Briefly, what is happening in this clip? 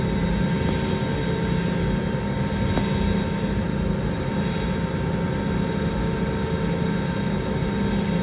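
Airbus A320's jet engines running at taxi power, heard from inside the passenger cabin: a steady hum with several held tones and no rise in level.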